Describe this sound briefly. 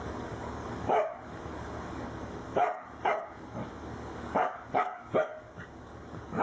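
Corgi barking in play: about sixteen short, sharp barks in irregular bunches.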